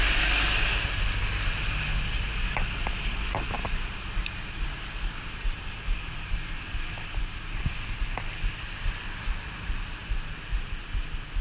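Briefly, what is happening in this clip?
Wind rumble on the microphone and tyre noise from a bicycle riding on an asphalt street, with sharp rattles as the bike and its wire basket go over bumps.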